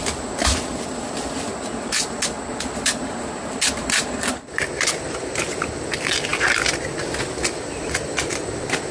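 Knife work on fresh bamboo shoots: two heavy chopping blows about half a second apart, then a run of sharp cracks and snaps. In the second half come lighter crackling and scraping as the knife trims the shoot's husk.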